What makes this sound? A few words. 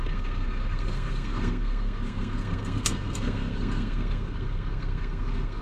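truck engine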